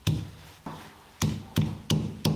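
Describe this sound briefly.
Stone pestle (lohoro) pounding chutney ingredients on a flat Nepali grinding stone (silauto), stone knocking on stone. Three knocks, a short pause.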